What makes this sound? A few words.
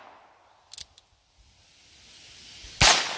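revolver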